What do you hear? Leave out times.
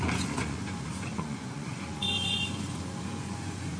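Tracked hydraulic excavator's diesel engine running steadily under digging load, with irregular scraping and knocking from the steel bucket cutting into and dumping soil.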